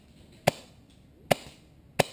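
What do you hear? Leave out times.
Paintball marker firing single shots.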